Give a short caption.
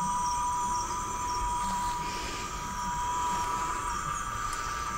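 Cicadas singing, several steady high drones at once.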